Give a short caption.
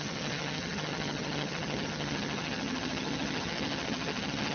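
Band sawmill running, its blade cutting lengthwise through a waterlogged log just pulled from a river.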